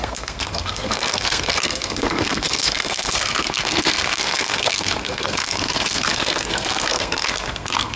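A small clear plastic bag crinkling and rustling in irregular little bursts as it is handled.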